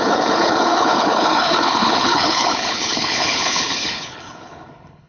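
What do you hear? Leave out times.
Diwali anar (fountain firework) burning, a loud steady hiss of sparks spraying up against the base of a steel gas cylinder.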